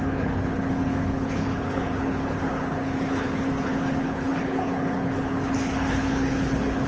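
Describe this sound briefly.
Ice hockey rink sound: skate blades scraping and carving the ice in short hissing strokes, with sticks and puck clacking, over a steady low hum.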